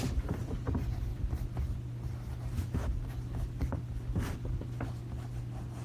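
Pen writing on paper: faint, scattered scratching strokes and light ticks, over a steady low hum.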